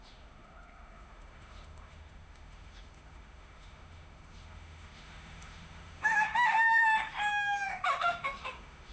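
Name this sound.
rooster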